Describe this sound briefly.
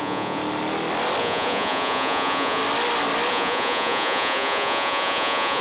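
Superstock race car's V8 engine heard from inside the cockpit, running hard at high revs.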